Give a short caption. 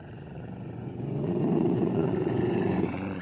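Ocelot calling in several long bouts.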